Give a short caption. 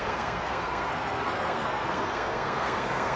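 Jet engines of a Boeing 777-200ER (Rolls-Royce Trent 892s) running as the airliner rolls on the ground.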